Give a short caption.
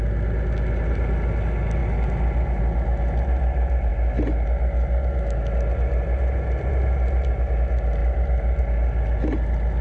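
Underwater sound of a camera housing being towed behind a boat: a loud, steady low rumble of water rushing past the housing, with the tow boat's engine carried through the water as a steady hum, and a few faint ticks.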